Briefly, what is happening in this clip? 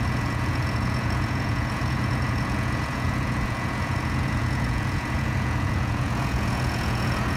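Engine idling steadily, with a faint steady high whine above it.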